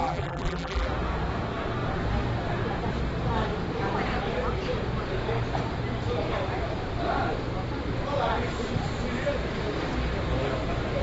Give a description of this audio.
End Time for business, Traffic Sound, Walking through the market